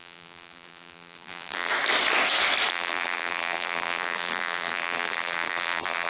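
Audience applause: a quiet room, then many hands start clapping together about one and a half seconds in and keep on steadily.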